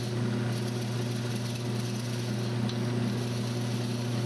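Wood lathe running at speed with a steady motor hum, a handheld turning tool cutting the spinning duck-call blank and adding a constant hiss of shavings.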